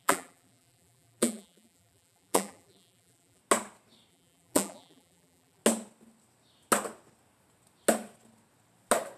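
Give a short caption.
A talwar striking a tape-wrapped wooden pell in a steady run of about 27 sharp knocks.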